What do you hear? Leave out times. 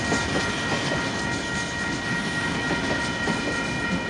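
Diesel freight train passing close by.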